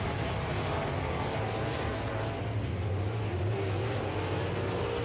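Several dirt-track race cars' engines running steadily as the cars circle the oval.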